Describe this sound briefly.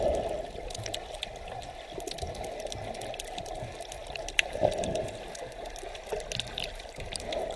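Muffled underwater sound of water moving around a camera held below the surface while snorkeling, with a few louder swells now and then and scattered faint clicks and crackles.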